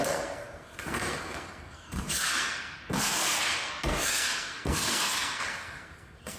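Drywall knife scraping joint compound: five scraping strokes, each starting sharply and fading over about a second.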